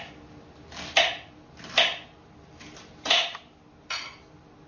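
Knife cutting through an onion onto a plastic cutting board: about five sharp chops, roughly a second apart, with quiet between them.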